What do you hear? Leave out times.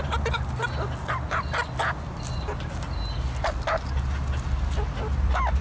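Frizzle chickens, a hen's half-grown chicks among them, clucking and cheeping in short scattered calls, with a few longer gliding calls. A steady low rumble runs underneath.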